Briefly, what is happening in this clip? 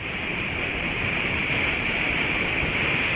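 Whitewater rapid rushing and churning right around the camera, a steady loud wash of water noise with no break.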